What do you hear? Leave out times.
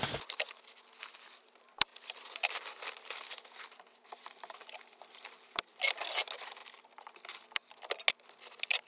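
Hand staple gun firing staples through a plastic vapor barrier sheet into the wall, sharp clicks at irregular intervals, with the plastic sheet rustling and crinkling as it is smoothed and handled.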